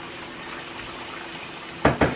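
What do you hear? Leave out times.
Egg rolls deep-frying in hot vegetable oil: a steady sizzle of bubbling with scattered small pops.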